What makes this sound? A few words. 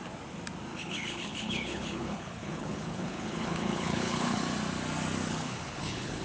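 motor vehicle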